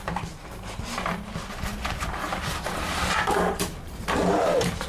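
Folded aluminium-alloy legs of a Naturehike folding table clinking and knocking together as they are pushed into a nylon carry bag, with scraping and fabric rustling. The rustle is densest about three seconds in.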